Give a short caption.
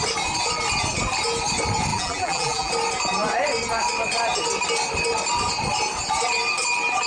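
Many large bells, worn by costumed Babaria mummers, clanging without a break as they walk, their ringing tones lying under a dense clatter of strokes, with people's voices in the street.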